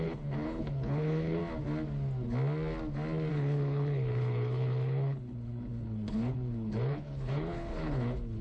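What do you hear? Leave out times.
An off-road competition car's engine heard from inside its cab, revving up and down over and over as the car is driven across rough ground, with knocks over the bumps.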